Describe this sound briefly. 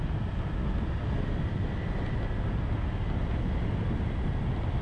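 Steady, loud rumble of riding a motorbike at road speed: wind buffeting the microphone over the running engine and tyre noise.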